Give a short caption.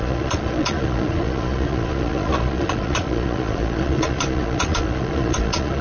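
Control buttons on the front panel of a 946C hot plate being pressed: a run of about twenty sharp clicks, many in close pairs like a press and release, as the temperature setting is stepped up.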